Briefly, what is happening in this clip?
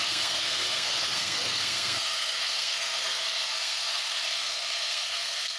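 Pork spare ribs and kimchi frying in a stainless steel pot.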